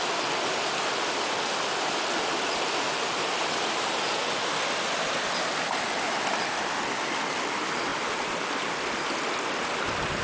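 Small mountain stream tumbling over a rocky cascade: a steady rush and splash of water. A low rumble joins near the end.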